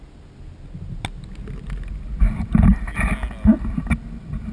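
Water sloshing and splashing right at the microphone with the camera at the waterline, with a sharp click about a second in and several knocks and heavier splashes in the second half.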